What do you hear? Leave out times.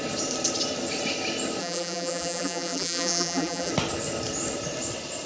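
Black-billed magpies chattering in harsh, rapid rattles.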